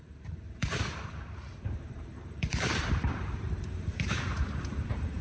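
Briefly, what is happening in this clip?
Shotgun shots at irregular intervals, a few loud and most of them fainter and farther off.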